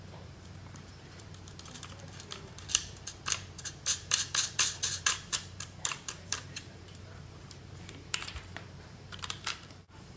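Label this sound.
nut and screw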